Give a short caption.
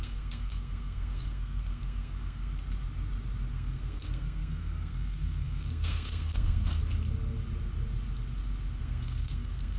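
Scattered small clicks and rustles of trading cards and plastic card holders being sorted by hand, over a steady low electrical hum.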